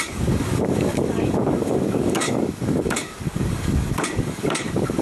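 A blade chopping a raw whole chicken apart on a thick wooden chopping block, making several sharp, irregularly spaced knocks.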